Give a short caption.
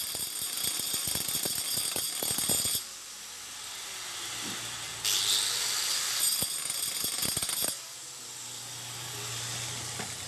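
Small cutting machine fitted with a stone-cutting blade grinding into an iron rod in two bursts.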